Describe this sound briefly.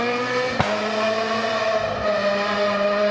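Rally car engines at full throttle on a tarmac stage, two cars in turn: the revs climb and drop sharply with each quick gear change as the first car approaches.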